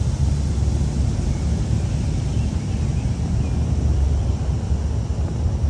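Outdoor background: a steady low rumble, with a few faint chirps near the middle.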